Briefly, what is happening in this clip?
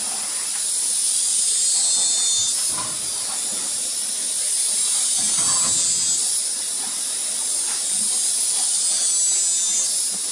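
Insect chorus.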